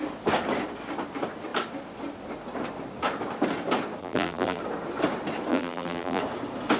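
Narrow-gauge passenger carriages rolling past, their wheels clacking over the rail joints in a quick, uneven run of clicks over a steady rumble.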